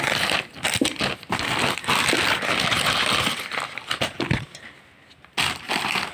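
Foil Pokémon booster-pack wrappers crinkling and crackling as they are handled. It runs busily for about four seconds, then comes in a couple of short bursts before dying away near the end.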